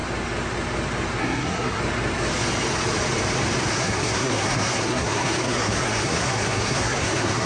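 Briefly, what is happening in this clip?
Foden recovery truck's diesel engine running steadily, driving its crane as it lifts a tank engine pack.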